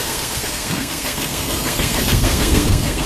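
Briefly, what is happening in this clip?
Narrow-gauge steam train on the move, heard from an open carriage window: a steady rumble and rattle of the coach running on the track, with the hiss of the steam locomotive working at the head of the train.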